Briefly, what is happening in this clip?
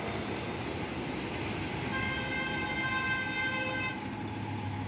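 Buses' engines running as they drive past slowly in a line.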